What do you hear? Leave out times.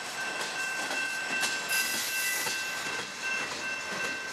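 Double-stack intermodal freight cars rolling past at close range, a continuous rumble and clatter of steel wheels on rail, with a steady high-pitched wheel squeal held throughout.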